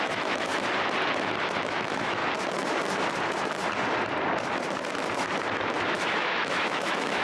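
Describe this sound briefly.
Fireworks display in full barrage: a dense, unbroken stream of bangs and crackling.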